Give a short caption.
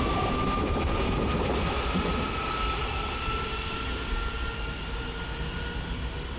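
Red electric S-Bahn multiple unit passing close by: its electric traction whine slides down in pitch while the wheels click over rail joints.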